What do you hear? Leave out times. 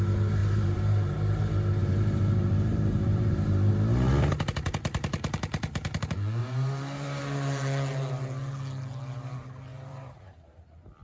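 Snowmobile engines running at high revs during a race.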